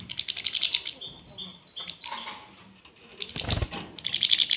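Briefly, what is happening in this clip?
Caged goldfinches chirping and twittering in short bursts.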